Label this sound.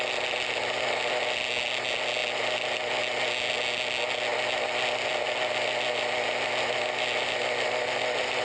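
bicycle engine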